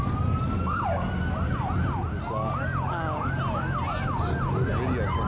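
Police siren on a sheriff's department vehicle: a wail winding down, then rising again, then switching about half a second in to a yelp that sweeps up and down, speeding up to about three sweeps a second, over a low steady rumble.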